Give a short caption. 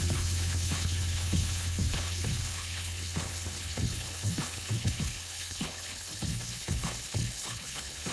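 Salmon steaks frying in hot oil in a frying pan: a dense sizzling hiss with many small crackling pops.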